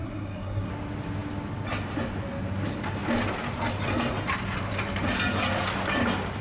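Caterpillar 5080 hydraulic excavator's diesel engine running steadily, with irregular clanking and scraping of metal and concrete from the demolition work starting about one and a half seconds in, and two louder knocks.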